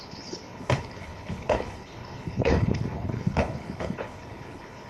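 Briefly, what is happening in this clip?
A volleyball being hit by hand again and again in a solo rally.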